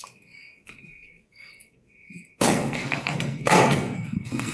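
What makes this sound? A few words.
badminton racket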